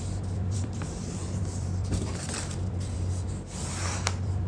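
Sheet of paper rustling and sliding under the hands as it is creased and lifted, in soft swishes with two louder ones in the second half. A steady low hum runs underneath.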